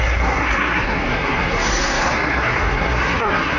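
Street traffic noise, a steady low rumble of passing heavy vehicles, with a short burst of hiss about one and a half seconds in and a brief pitched sound, the loudest moment, near the end.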